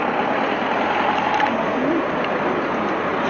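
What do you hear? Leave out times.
Steady noise of a busy city street, a continuous hum of traffic and general outdoor din.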